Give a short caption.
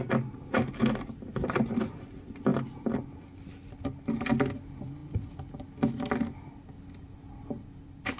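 A hand screwdriver turns metal cam lock fittings in the bookcase's particleboard panels, tightening each cam about three-quarters of a turn to lock it onto its dowel. There are scattered light clicks and knocks.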